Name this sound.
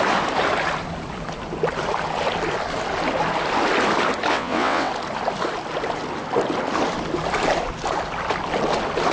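bow wave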